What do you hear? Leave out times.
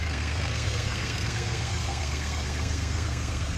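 Dodge Ram pickup truck's engine idling with a steady low rumble.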